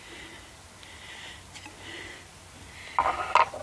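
Soft breathing close to the microphone, coming in short hisses about once a second. Near the end there is a brief vocal sound and a sharp click.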